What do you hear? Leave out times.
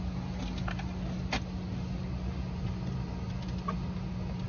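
Steady low drone of an airliner cabin after landing.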